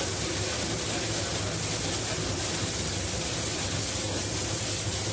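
Running noise in the cab of the Disneyland Railroad's Ward Kimball steam locomotive under way: a steady, even rushing hiss with a low hum underneath and no distinct beats.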